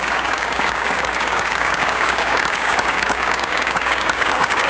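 A large crowd applauding, a dense, steady clapping.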